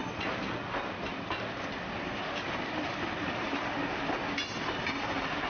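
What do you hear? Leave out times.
Vintage passenger carriages rolling past close by, a steady rumble of wheels on rail broken by irregular sharp clicks as the wheels pass over rail joints.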